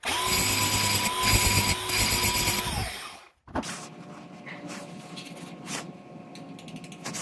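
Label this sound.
power drill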